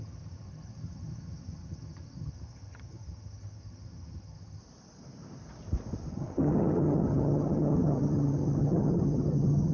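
Thunder: a short crack about five and a half seconds in, then a loud rumble that breaks out suddenly and rolls on.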